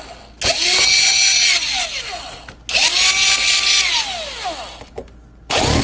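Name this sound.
cordless drill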